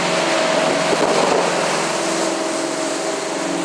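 Boat's engine running under way, a steady drone, with rushing air and water noise and wind buffeting the microphone around a second in.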